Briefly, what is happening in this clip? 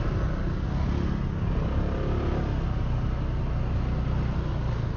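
Motor scooter engine running on the move, its pitch rising and falling several times with the throttle, over a steady low rumble of road and wind noise.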